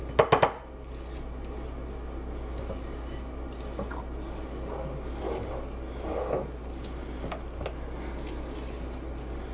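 Silicone spatula stirring a runny butter, sugar and egg mixture in a glass mixing bowl, with three quick knocks against the glass about half a second in, then soft scraping and squishing as the batter is worked. A steady low hum runs underneath.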